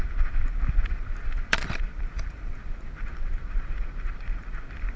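Handling noise from a camera on a dog's harness as the dog runs: irregular low bumps and wind buffeting on the microphone. There is one sharp knock about one and a half seconds in.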